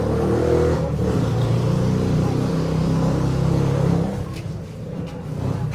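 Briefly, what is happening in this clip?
A motor vehicle engine running.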